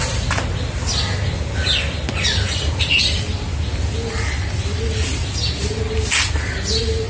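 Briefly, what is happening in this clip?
Garden birds chirping.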